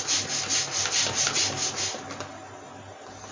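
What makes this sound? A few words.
air pump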